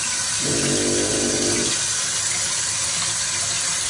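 Tap water running steadily into a bathroom sink. About half a second in, a short pitched hum rises over it for just over a second, the loudest sound here.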